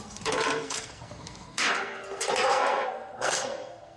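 Stamped-steel replacement torque box and toe board panels for a 1968 Ford Mustang clanking as they are handled, set down on a concrete floor and fitted together: about four knocks, each leaving a short metallic ring.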